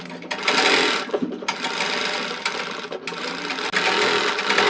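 Domestic sewing machine stitching through cloth, running in short spells with brief stops in between.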